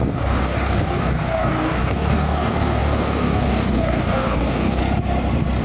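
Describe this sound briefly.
Diesel farm tractor engine running steadily under load as it pulls a tine cultivator through crop stubble.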